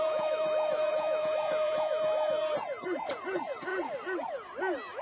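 Siren-like wailing: several fast up-and-down sweeps overlapping a steady held tone. The held tone cuts off about two and a half seconds in, and the sweeps carry on a little quieter.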